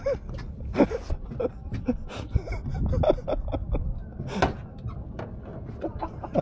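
Background noise on a fishing boat: a steady low rumble with scattered short knocks and clicks, and faint distant voices now and then.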